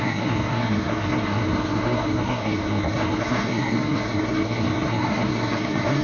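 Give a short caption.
Machinery of a plastic film recycling line running steadily: shredder, belt conveyor and drive motors make a loud, even noise with several steady humming and whining tones.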